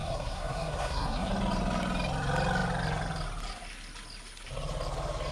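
Elephant rumbling: two long, deep, low-pitched rumbles with a short break just past the middle.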